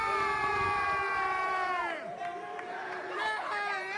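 A crowd cheering, led by one loud, high-pitched yell held for about two seconds that slides down and breaks off. More shouts and whoops follow near the end.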